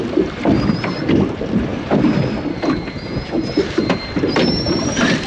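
Water sloshing and splashing against a small boat and knocks on the hull while a hooked pike is fought alongside, with a few short knocks close together near the end and some faint thin high whistling notes.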